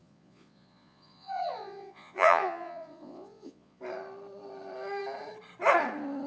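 A border collie whining and moaning in drawn-out pitched calls, starting about a second in. The calls are broken by two loud, sharp yelps, and a low grumble follows the second one: a needy dog's attention-seeking complaining.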